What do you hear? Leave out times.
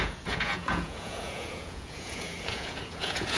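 Clear plastic propagation dome lid being handled and set down over a seedling tray, giving a few short light plastic knocks and rubs.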